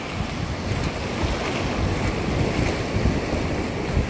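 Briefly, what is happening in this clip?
Small surf breaking and washing up a sandy beach in a steady wash of sea noise, with wind buffeting the microphone in a low, fluttering rumble.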